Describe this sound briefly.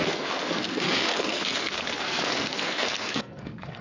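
Water sloshing and dry corn stalks rustling and crackling as someone pushes along a flooded row of standing corn.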